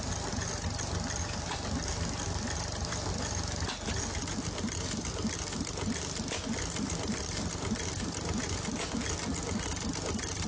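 7 HP Fuller & Johnson throttle-governed antique gas engine running with a steady, even beat. Being throttle governed rather than hit-and-miss, it fires every cycle. A sharp click recurs about every two and a half seconds.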